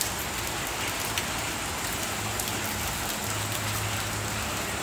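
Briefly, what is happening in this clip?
Heavy rain mixed with small hail pouring onto a concrete driveway: a steady hiss of rain with scattered sharp ticks of hailstones striking.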